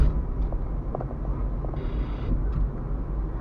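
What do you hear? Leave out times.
Car driving slowly, heard from inside the cabin: a steady low rumble of engine and tyres on the road, with occasional short clicks and knocks.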